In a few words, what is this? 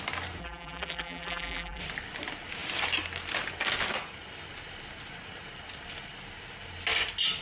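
knife chopping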